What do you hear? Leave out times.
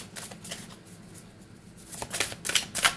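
Tarot cards being shuffled by hand.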